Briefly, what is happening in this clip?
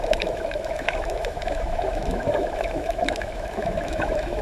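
Water heard from underwater: muffled, steady sloshing and gurgling, with a few sharp knocks.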